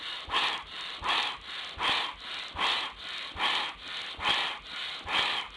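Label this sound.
Stirling engine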